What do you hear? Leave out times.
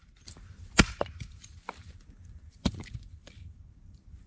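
Axe splitting firewood rounds on a chopping block.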